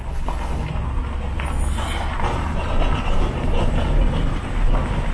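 Low, uneven rumble of a Ford half-ton pickup and the empty dump trailer it is towing, rolling slowly over a gravel lot.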